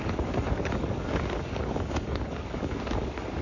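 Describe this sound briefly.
Passenger train running at speed: a steady rumble and clatter of wheels on the rails, with wind rushing past.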